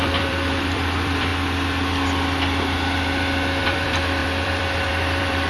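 Steady low drone of a working dredger's engine, a constant hum with a few faint clicks over it.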